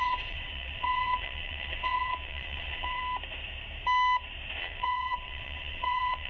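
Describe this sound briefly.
CHU Canada shortwave time signal on 3330 kHz, received in AM through a ship's MF/HF radio loudspeaker.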